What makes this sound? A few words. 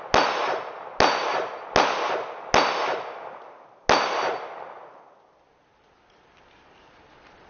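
pistol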